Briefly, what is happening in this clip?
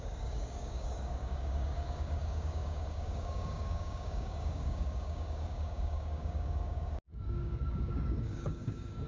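Indian Railways passenger train running, heard from an open coach doorway.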